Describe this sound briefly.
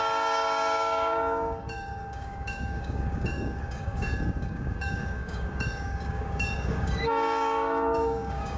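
Southern Pacific diesel locomotive sounding its multi-chime air horn as it pulls past.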